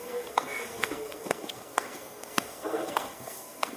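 An American Saddlebred gelding walking on a straw-bedded barn floor: a few scattered, irregular hoof steps, with faint voices in the background.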